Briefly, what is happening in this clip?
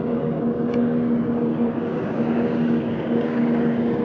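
Racing outboard motor on a small powerboat running flat out at high speed, a steady drone that holds its pitch.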